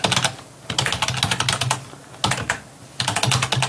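Typing on a computer keyboard: quick runs of keystrokes with short pauses between them.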